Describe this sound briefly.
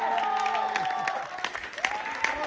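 Sideline spectators shouting and cheering as a try is scored from a driving maul, the voices held and overlapping.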